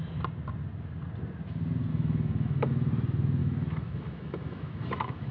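Sharp plastic clicks and knocks as a scooter's black plastic inner panel and coolant reserve tank cap are handled and fitted back, a few scattered through, several close together about four and a half seconds in. Under them a steady low motor rumble runs.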